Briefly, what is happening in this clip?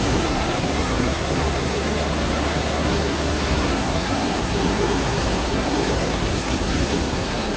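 Steady rushing of the Vazhachal waterfall and its rapids close by, an even wash of water noise.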